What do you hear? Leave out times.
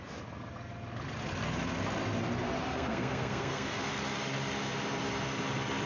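Snow-plow vehicle engines running and revving as they push snow: a pickup truck plow and a plow-equipped ATV, the engine pitch rising and falling with the pushes.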